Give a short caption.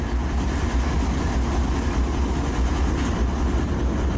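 Diesel-electric freight locomotives idling: a steady, deep engine hum with no change in pace.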